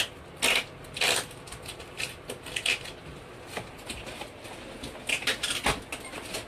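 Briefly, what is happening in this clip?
Irregular clicks and short rustles of objects being handled.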